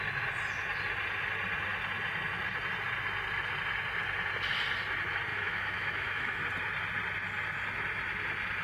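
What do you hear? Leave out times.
Model train running: the steady rolling noise of a string of model hopper cars on the track, with the diesel engine sound from the ScaleTrains locomotive's onboard sound decoder. A few brief clicks sound along the way.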